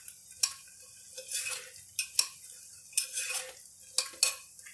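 Plastic spatula stirring sliced onions and whole spices frying in oil in a pressure cooker, a scrape about once a second with sharp clacks against the pot.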